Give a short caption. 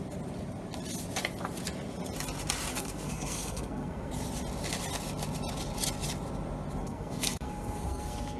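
Paper handled close up: printed paper cutouts and sheets of grid paper rustling, sliding and tapping against each other, with scissors cutting paper.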